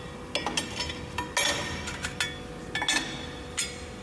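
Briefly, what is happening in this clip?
Angle steel pieces clinking and clanking as they are set by hand into the steel clamping fixtures of an angle steel flange welding machine: irregular sharp metal knocks that ring briefly, over a steady machine hum.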